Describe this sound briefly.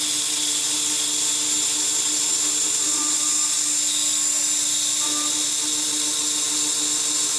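CNC milling machine's spindle running a small end mill that cuts ports into a muzzle brake held in a rotary-axis chuck. It makes a steady machining whine.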